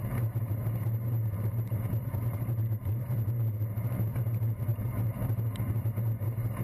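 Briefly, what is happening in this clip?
Loud, steady low rumble of wind and road vibration picked up by a handlebar-mounted GoPro Hero 2 while cycling on wet streets, with no break.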